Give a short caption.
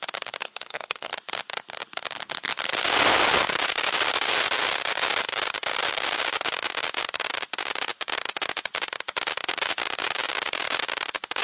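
Consumer firework fountain spraying sparks with a continuous hiss and dense crackling.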